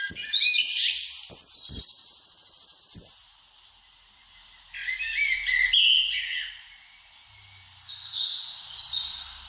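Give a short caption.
Birdsong from a background nature-sound track: bursts of quick chirps and trills.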